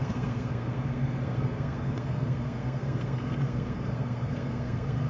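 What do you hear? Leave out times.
Model train locomotives giving off a steady low hum, with a couple of faint clicks.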